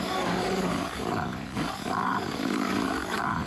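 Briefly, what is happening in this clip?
Cordless drill with a mixing whisk spinning in a bucket, churning wet groundbait.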